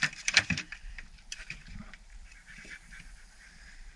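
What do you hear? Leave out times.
A German shorthaired pointer making vocal sounds off and on beside a boat.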